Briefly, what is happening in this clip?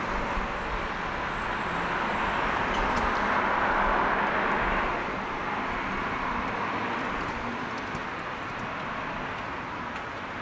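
City street traffic.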